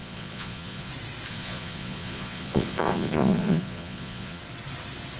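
Steady faint sizzling of food cooking on a tabletop grill. A short sharp sound just after the halfway point is followed by a brief sound from a person's voice.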